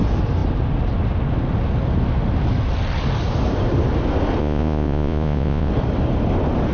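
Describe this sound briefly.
Motorcycle running under way, its engine buried in heavy wind rushing over the microphone. The mix stays steady and loud.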